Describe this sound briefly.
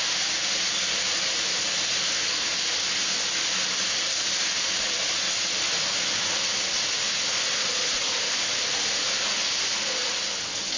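Overhead shower head running, water spraying steadily down onto the tiled shower: an even, continuous hiss.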